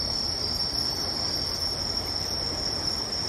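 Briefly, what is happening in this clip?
Singing insects at night: a steady high-pitched trill.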